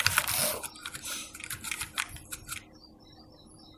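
A run of quick, irregular clicks from a computer's controls as the page is scrolled, for about the first three seconds, then stopping.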